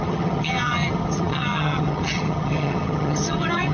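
A woman's voice in a few short phrases over a steady low rumble inside a truck cab, the truck's engine running.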